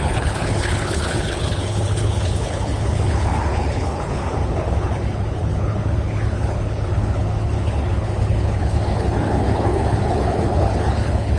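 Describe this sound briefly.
Outdoor street ambience: a steady low rumble.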